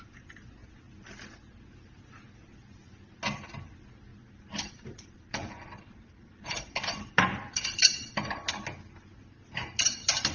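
A wrench clicking and clinking against metal pipe fittings as a braided water-hose nut is tightened onto an angle valve under a sink. The taps come in irregular clusters, busiest in the second half.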